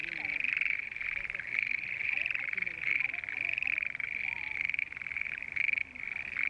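Chorus of many frogs calling from a flooded rice paddy: dense, overlapping rapid pulsed croaks that never let up.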